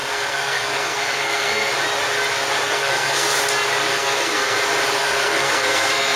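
Steady whooshing hiss over a low hum, the sound of a fan or blower motor running, slowly growing louder.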